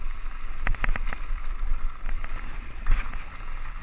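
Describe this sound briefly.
Rocky Mountain Altitude mountain bike descending a rough dirt singletrack, heard through an action camera: a steady wind rumble on the microphone, with tyre noise and the bike rattling and knocking over bumps.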